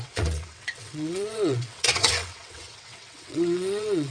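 Spatula stirring and scraping through a simmering coconut-milk stew of vegetables and fish in a pan, in repeated strokes over a sizzle. Three times, a short note that rises then falls sounds over the stirring, like a voice humming.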